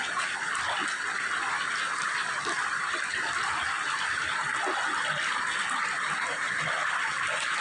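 Steady rush of falling water from a jungle waterfall, an even hiss with no let-up.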